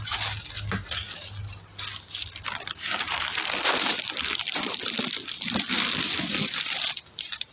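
Irregular crackling rustle of water spinach (kangkung) leaves and stems being handled and brushing close to the microphone, busiest in the middle and dying away near the end.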